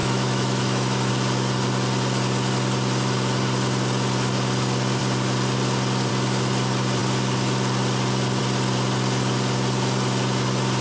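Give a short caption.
Cockshutt 1955 tractor engine running steadily while it powers a New Holland 7220 discbine mower cutting hay.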